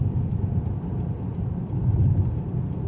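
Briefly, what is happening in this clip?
Steady low rumble of a moving car's engine and tyres on the road, heard from inside the cabin.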